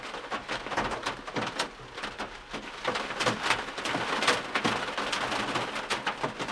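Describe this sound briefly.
Steady rain falling on the steel roof and windshield of a VW split-window bus, heard from inside the cabin: a dense patter of many separate drop hits.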